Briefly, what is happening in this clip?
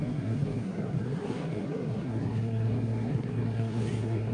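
Steady engine and road noise from a vehicle riding through light town traffic, with motorcycles around it. Early on, a passing engine's pitch falls.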